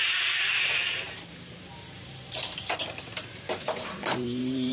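Motocross dirt-bike engines running, fading out within the first second. Then a series of sharp plastic clicks and knocks from toys being handled, followed by a steady low hum for about a second and a half near the end.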